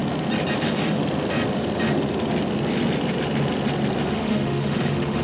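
Small garden tractor engines running together as a line of riding garden tractors drives slowly past, a steady engine noise.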